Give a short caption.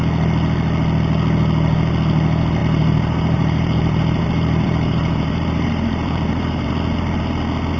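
Kirovets K-701 tractor's YaMZ-240 V12 diesel engine running steadily with a deep exhaust note, heard from right beside its upright exhaust stack.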